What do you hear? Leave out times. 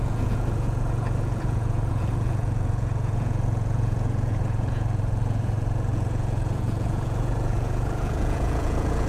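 Yamaha Fazer 250's single-cylinder engine running steadily under light throttle as the motorcycle climbs a steep hill at low speed, with the rumble of its tyres over cobblestones.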